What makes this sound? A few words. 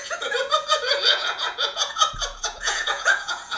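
laughter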